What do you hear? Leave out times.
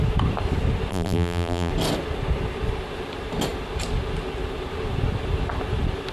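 A few light clicks and taps of steel drill bits and a chisel being handled, over a steady low background hum and some handling rumble.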